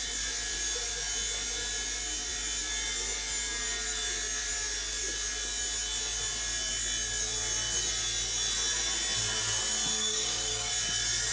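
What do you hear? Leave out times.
Small electric RC helicopter's motor and rotor blades whirring in a steady buzzing whine as it flies.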